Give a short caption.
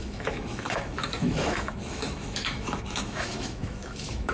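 Scattered light clicks and taps of a compression gauge hose and its brass fitting being handled on a diesel engine's cylinder head, as the gauge is moved from one cylinder to the next.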